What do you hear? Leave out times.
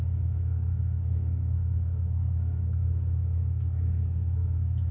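Steady low hum at an unchanging level, with a few faint scattered clicks and taps.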